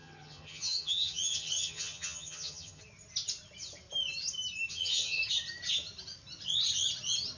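A flock of white-eyes (Zosterops, pleci) chattering: many short, high chirps in quick overlapping bursts, starting about half a second in.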